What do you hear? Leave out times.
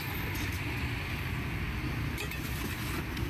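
Steady rumble of passing road traffic.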